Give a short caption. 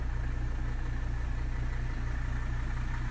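1983 Mercedes-Benz 300SD's five-cylinder turbo-diesel idling steadily, warming up after a cold start. It is muffled as heard from inside the cabin.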